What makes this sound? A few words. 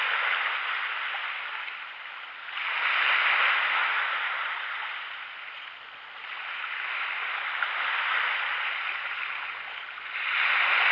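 waves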